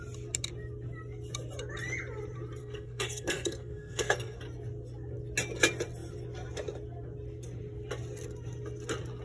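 Shop-floor ambience: a steady low hum with scattered sharp clinks and knocks, like hard goods or metal fittings being handled, loudest around the middle and near the end.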